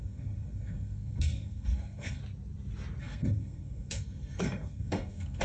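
Scattered knocks and clicks of small objects being handled and set down, about six over a few seconds, over a low steady hum of room noise.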